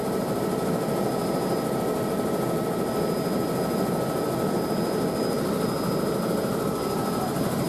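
Helicopter in flight heard from inside the cabin: a steady, dense drone of rotor and engine with thin, steady high whines above it.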